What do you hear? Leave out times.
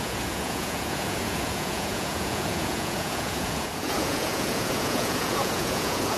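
Shallow, rocky mountain river rushing over and around boulders in small cascades: a steady rush of water.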